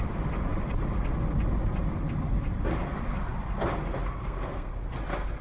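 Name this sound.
car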